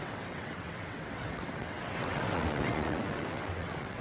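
Wind rushing over the microphone, a steady noise that swells a little in the middle, with a few faint short high tones.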